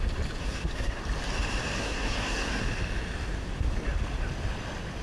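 Small surf washing up onto a sandy beach, with wind rumbling on the microphone. The wash swells louder for a couple of seconds about one and a half seconds in.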